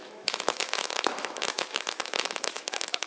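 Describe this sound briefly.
Firecrackers and fireworks going off at close range in rapid, overlapping succession: a dense, unbroken crackle of sharp bangs and pops.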